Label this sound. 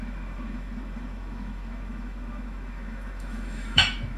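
room noise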